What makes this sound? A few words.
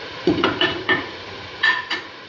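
frying pan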